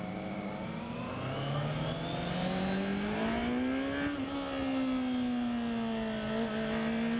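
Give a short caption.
Honda CBR650F's inline-four engine pulling away from a stop.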